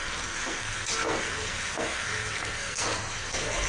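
Vegetables frying in a metal kadai over a gas flame, a steady sizzle. A spatula stirs through them, scraping and knocking against the pan several times, roughly once a second.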